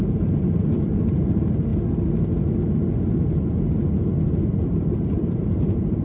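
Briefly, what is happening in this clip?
Cabin noise of a Boeing 737-800 moving along the ground, heard inside the cabin over the wing: a loud, steady rumble of its CFM56-7B engines and the airframe, with no rise or fall.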